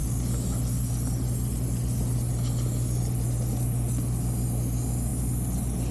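Handheld steam cleaner hissing as it jets steam onto a rubber cab floor mat, over a loud, steady low hum.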